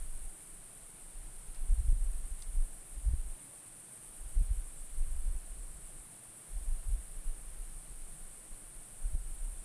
Soundscapes > Nature
Night Cicada Kazakhstan Insects
Night Cicada in Kazakhstan. Recorded stereo on zoom H5 2024 Year. Summer.